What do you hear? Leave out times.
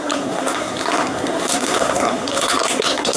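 Cardboard and paper packaging of a phone box handled and pulled apart by hand: irregular crinkles, scrapes and sharp little clicks, in uneven clusters, over a faint steady hum.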